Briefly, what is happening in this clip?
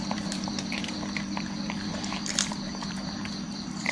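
Monkeys snapping and chewing raw green beans: scattered crisp snaps and crunches.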